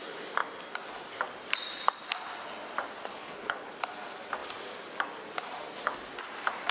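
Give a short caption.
Long table tennis rally.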